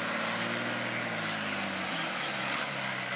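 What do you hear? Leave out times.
Turbo-diesel engine of an off-road trial truck working hard, its revs rising and falling several times as it drives the course.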